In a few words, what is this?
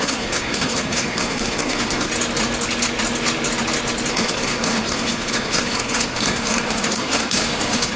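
clock parts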